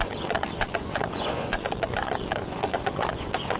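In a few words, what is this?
handling noise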